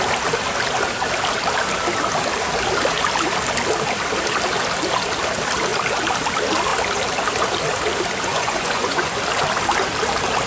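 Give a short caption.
Steady running water, like a small stream, babbling evenly with many small splashing ticks.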